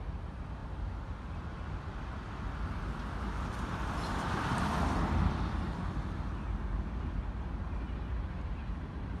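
A road vehicle passing by, swelling to its loudest about four and a half seconds in and then fading, over a steady low rumble.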